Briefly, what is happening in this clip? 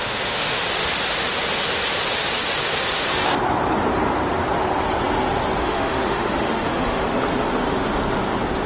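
Water rushing and splashing over rock ledges in a small cascade, a steady loud hiss.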